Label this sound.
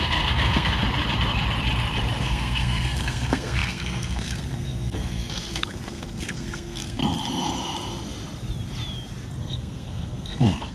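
fishing reel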